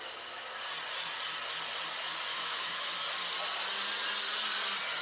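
A steady whooshing noise that grows a little louder about three and a half to four and a half seconds in, then eases slightly.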